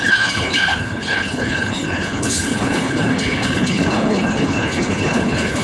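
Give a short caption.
Slow-moving double-stack intermodal container train rolling past, the wheels of its well cars rumbling steadily on the rails, with a thin, steady high-pitched squeal over the rumble.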